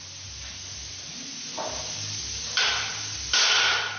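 A small hand hammer striking a freshly plasma-cut steel plate four times, each blow ringing briefly, the last the loudest: knocking the part and its slag loose. A steady hiss runs underneath.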